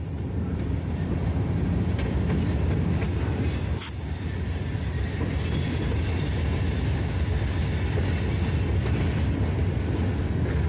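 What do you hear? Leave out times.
Canadian Pacific manifest freight train's hopper and tank cars rolling past: a steady rumble of steel wheels on rail, with short high-pitched wheel squeals now and then.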